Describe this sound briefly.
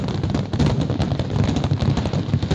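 Fireworks display: shells bursting overhead in a dense, rapid run of crackling bangs that never lets up, like a machine gun.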